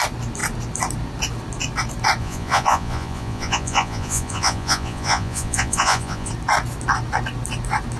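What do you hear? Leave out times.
Brause Steno dip pen nib scratching across textured paper while writing Korean by hand: an irregular string of short, crisp scratches and ticks, one for each pen stroke, over a faint steady low hum.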